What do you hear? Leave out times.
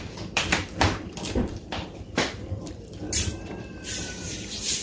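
Crab leg shells being snapped and picked apart by hand, a string of sharp cracks and clicks. In the later part a bottle of Coca-Cola is handled and poured into a glass, with a fizzing, splashing hiss.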